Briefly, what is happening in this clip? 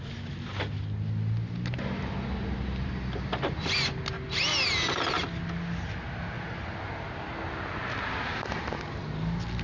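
DeWalt cordless drill/driver driving screws into a plastic truck grille. It runs in short bursts, the motor pitch rising and falling with the trigger.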